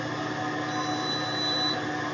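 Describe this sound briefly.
Steady electrical hum of a kitchen appliance.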